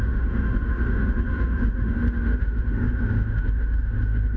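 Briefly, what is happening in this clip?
Snowmobile engine running at a steady cruising speed, heard close-up from a camera mounted on the machine, over a heavy low rumble.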